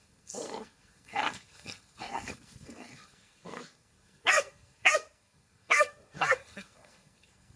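Cocker spaniel puppy at play: short, rough noises through the first half, then four sharp yapping barks in quick pairs in the second half.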